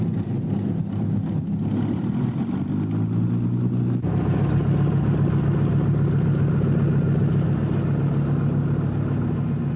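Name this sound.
aircraft engine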